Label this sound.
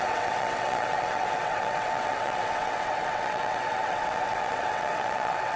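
hair dryer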